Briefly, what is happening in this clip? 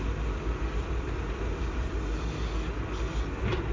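Hydraulic excavators' diesel engines running steadily under load, with a few sharp metallic clanks scattered through.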